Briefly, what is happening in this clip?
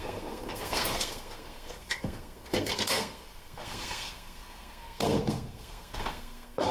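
Kitchenware being handled and set down.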